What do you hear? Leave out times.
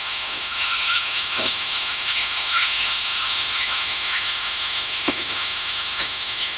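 Marinated mutton pieces frying in hot oil in an aluminium kadhai with a steady sizzle.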